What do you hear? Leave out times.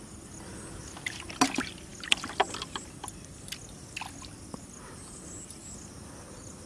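Water splashing in short bursts as a freshly caught fish is dropped into a plastic basin of water and flaps about.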